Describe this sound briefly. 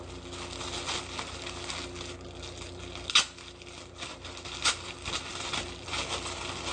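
Clear plastic poly bag crinkling and rustling as it is handled and pulled open.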